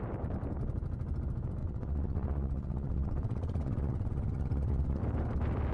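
Outrigger fishing boat's engine running steadily under way, a loud even drone.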